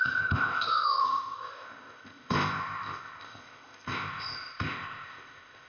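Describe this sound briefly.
Basketball bouncing on a hardwood gym floor: several slow, irregular bounces, each echoing in the hall. Sneakers squeak on the court.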